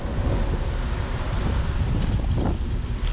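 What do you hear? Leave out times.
Wind noise on a GoPro's microphone as a bicycle rolls along a paved street, with road rumble underneath.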